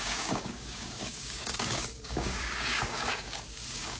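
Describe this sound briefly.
Thick, fluffy dish soap paste squelching and crackling as a sponge is pressed and squeezed through it, with many short pops and clicks.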